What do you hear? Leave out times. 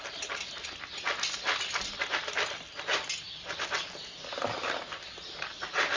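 Mesquite wood pellets poured from a paper pouch into a metal smoker box of wood chips, rattling against the metal and the chips in uneven spurts, with the pouch rustling.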